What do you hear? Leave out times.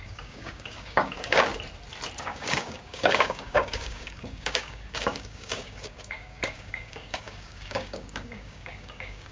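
Scattered clicks and knocks of logs and sticks being handled at an open wood fire.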